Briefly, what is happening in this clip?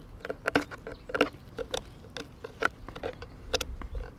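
Irregular small clicks and taps of hands handling the feeder's hard plastic lid.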